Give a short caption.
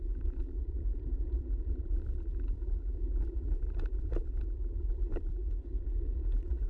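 Steady low rumble of wind buffeting and tyre and frame vibration picked up by a handlebar-mounted camera on a moving bicycle, with scattered faint clicks.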